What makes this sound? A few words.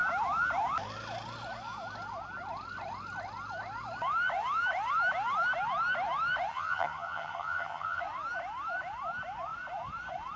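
siren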